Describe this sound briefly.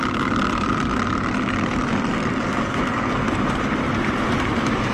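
Lionel prewar O gauge Blue Comet train, pulled by a 226E steam locomotive, running on tinplate T-rail track.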